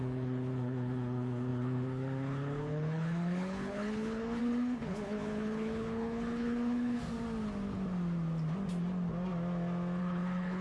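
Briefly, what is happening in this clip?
Turbocharged 4B11 four-cylinder engine of a Mitsubishi Lancer Evolution X hill-climb race car, driven hard. The engine note climbs and falls again and again, with sharp breaks at gear changes and lift-offs several times.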